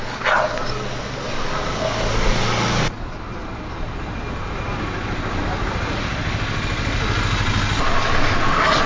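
A plastic spatula stirring thick, milky semiya payasam in a non-stick pan, with a light knock against the pan near the start. A steady low rumble of background traffic-like noise runs underneath.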